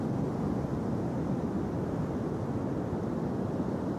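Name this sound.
wind and surf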